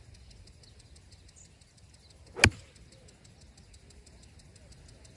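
Golf iron striking a golf ball on a full swing: one sharp impact about two and a half seconds in.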